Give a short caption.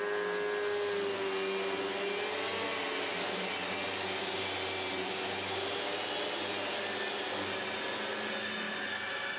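Jointer cutterhead planing the weathered surface off a thick beam.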